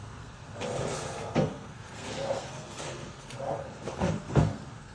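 A few sharp knocks and clatters, one about one and a half seconds in and two close together near four and a half seconds, with rustling in between, like kitchen items or a cupboard being handled.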